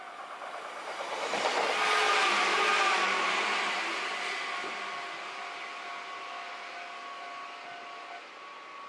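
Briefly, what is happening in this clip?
Local train passing close by on the rails. Its wheel and track noise.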